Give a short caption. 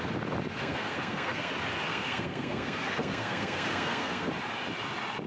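Kolkata–Jammu Tawi Express coaches running through close by at speed: a loud, steady rumble of wheels on rail with wind buffeting the microphone.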